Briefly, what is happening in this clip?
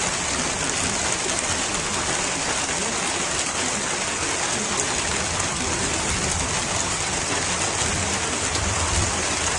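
Steady heavy rain.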